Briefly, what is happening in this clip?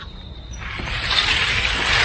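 Repeated rasping strokes of concrete finishing tools, a hand float and a long-handled float, dragged back and forth over the surface of a freshly poured concrete slab.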